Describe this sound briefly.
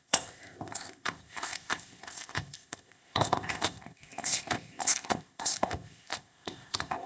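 Ratchet wrench clicking in short back-and-forth strokes.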